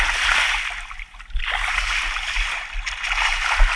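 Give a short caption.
Pool water splashing against a GoPro camera sitting at the waterline.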